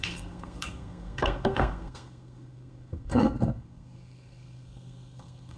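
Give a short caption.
Porcelain and glass tea ware clinking and tapping in a series of sharp knocks.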